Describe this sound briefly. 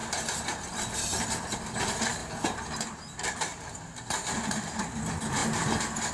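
Kobelco SK140 hydraulic excavators working broken rock: diesel engines running under load, with the clatter of stones against a steel bucket and the pounding of a hydraulic breaker on rock.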